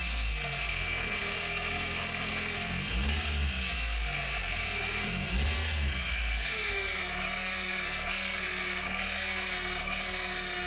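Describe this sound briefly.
Fifth-generation Honda Prelude's power steering pump whining over the running engine, with air in the power steering system while it is being bled.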